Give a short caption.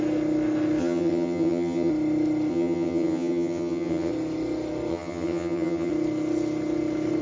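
Electric potter's wheel motor running with a steady hum while the wheel head spins.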